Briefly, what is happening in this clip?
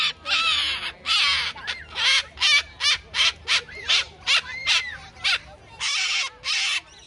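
Moluccan cockatoo screeching.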